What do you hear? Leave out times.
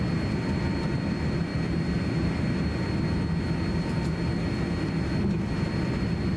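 Cabin noise inside a Boeing 787-9 as it taxis on its GE GEnx-1B turbofans: a steady low hum with faint steady high whining tones above it.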